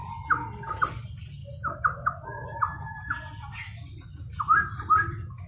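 Albino yellow-vented bulbul (trucukan) singing: short groups of quick, rising whistled notes, the loudest pair about four and a half seconds in, over a low steady background rumble.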